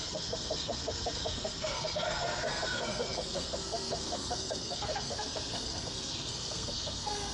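A bird clucking in a quick, even run of short calls, about five a second, that trails off about six seconds in, over a steady high hiss.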